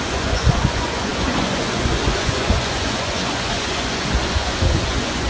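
Steady outdoor hiss of a large open city square, with irregular low rumbles on the microphone.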